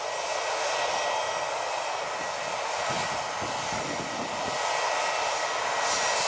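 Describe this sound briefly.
Airliner's engines running.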